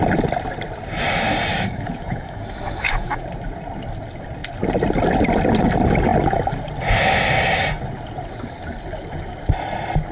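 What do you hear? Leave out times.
Scuba regulator breathing heard underwater.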